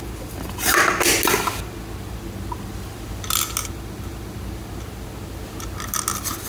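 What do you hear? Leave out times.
Hard plastic toy containers clicking and twisting open, and small slime toppings (beads, foam pieces) rattling out of them onto slime in a plastic tray.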